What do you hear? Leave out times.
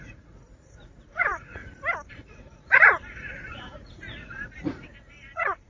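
A run of five short animal calls, each sliding steeply down in pitch.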